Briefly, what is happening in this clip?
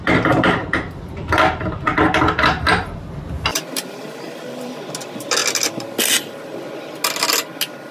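Metal gas-hob burner caps clinking and clattering as they are dried with a cloth and set back onto the burners one by one. The sharp clinks come irregularly.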